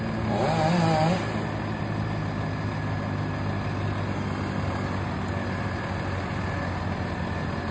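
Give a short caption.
Truck-mounted crane's engine running steadily.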